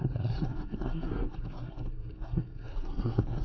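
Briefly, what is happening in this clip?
Handling noise from a camera being moved and stowed: irregular rubbing, rustling and short knocks against gear on a paddleboard.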